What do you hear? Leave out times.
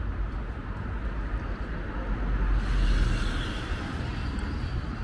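Road traffic: a steady low rumble of passing cars.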